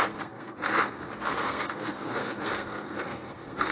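Paper tissue rustling and crinkling in the hands as it wipes a cardboard rocket body tube, with sharper crinkles about a second in and near the end.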